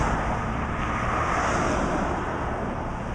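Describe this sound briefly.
Kubota tractor's diesel engine running steadily while pulling a batwing rotary mower through roadside grass, slowly fading as it moves off.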